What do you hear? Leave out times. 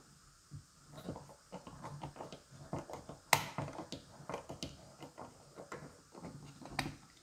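Small precision screwdriver working the screws of a plastic pocket spirit level: irregular light clicks and scrapes of the bit in the screw heads and of the housing being handled.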